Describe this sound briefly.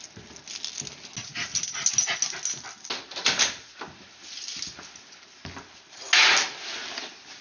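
American Eskimo dog barking in separate loud bursts.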